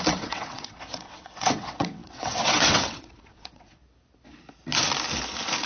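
Small plastic LEGO pieces rattling and clinking in their package as it is opened and tipped out, with packaging crinkling. The loudest clatter comes about two and a half seconds in, then a short pause before another burst of clatter near the end.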